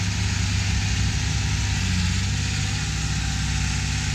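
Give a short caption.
Farm tractor diesel engines running steadily.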